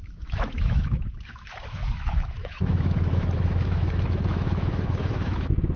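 Scattered knocks and handling noise, then, about two and a half seconds in, a helicopter's rotor comes in abruptly with a fast, steady low thudding as it hovers. It is drawing water up through a hose, which is thought to be pumping lake water into its tank.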